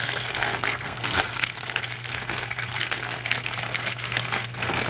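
Zip-top plastic bag of seasoned raw chicken being squeezed and kneaded by hand, the plastic crinkling and crackling in a dense, irregular stream, over a steady low hum.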